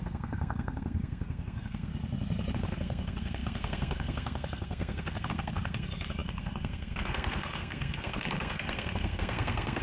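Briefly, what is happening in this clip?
MH-47G Chinook tandem-rotor helicopter's rotors beating and engines running, loud and continuous with a rapid chopping pulse.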